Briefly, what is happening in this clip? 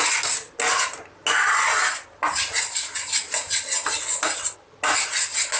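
Steel spoon scraping and clinking around a kadai in fast, repeated strokes while semolina halwa is stirred continuously in milk as it thickens.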